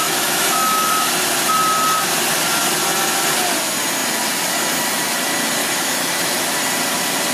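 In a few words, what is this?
cargo loader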